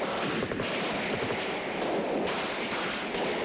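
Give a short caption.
Rapid, dense rattling like machine-gun fire in a musique concrète sound score.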